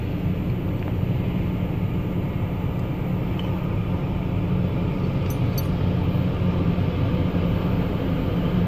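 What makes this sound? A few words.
train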